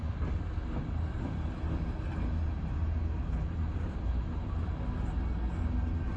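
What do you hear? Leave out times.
Freight cars of a CN manifest train, tank cars and covered hoppers, rolling past close by: steel wheels on rail giving a steady low rumble.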